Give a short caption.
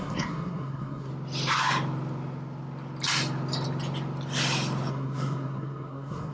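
Portable generator running with a steady low drone, and a few short scraping and rustling noises from aluminum trim stock being handled on a sheet-metal brake.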